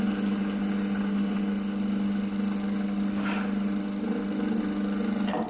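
Electric gear motor of a hollow-pipe drawing machine running with a steady hum. A sharp click near the end, after which the sound drops away.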